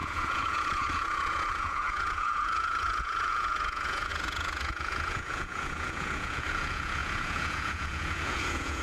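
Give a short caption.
Racing kart's engine running hard at racing speed, heard close from on board, its pitch wavering a little.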